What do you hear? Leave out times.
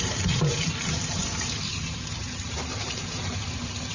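Tap water running steadily into a stainless steel bowl of sliced banana heart, filling it in a metal sink.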